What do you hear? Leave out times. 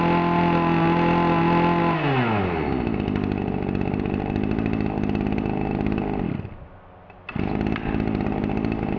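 Shindaiwa 230 brush cutter's small 23cc two-stroke engine idling.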